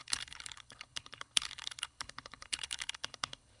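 Typing on an Anne Pro 2 60% mechanical keyboard: a rapid, uneven run of key clicks that stops just before the end.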